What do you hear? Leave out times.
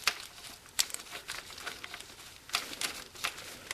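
A hand in a disposable glove working among hoses and parts in a car's engine bay: scattered crinkling and small sharp clicks, irregular and with no steady rhythm.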